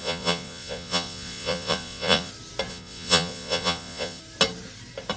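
Non-stick crepe pan knocking and rattling on the gas stove's grate as it is wiped with an oiled paper towel, about two short ringing knocks a second. A faint sizzle of frying filling runs underneath.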